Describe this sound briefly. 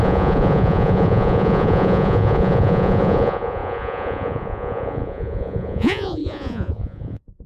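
RFA One rocket's first-stage engines firing in a static fire on the test stand, heard from about two kilometres away.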